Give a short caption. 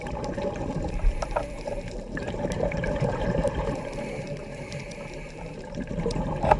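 Underwater sound through a dive camera's housing: a scuba diver's regulator breathing.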